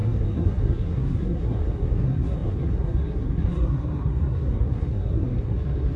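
Steady low rumble of city ambience at night, the kind of traffic and rail background heard around a busy station, with a few faint short clicks and a faint brief tone about three and a half seconds in.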